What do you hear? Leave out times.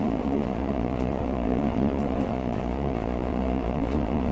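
Cabin noise of an N700A Shinkansen train rolling into a station.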